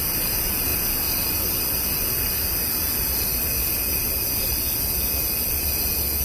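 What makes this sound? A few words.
hiss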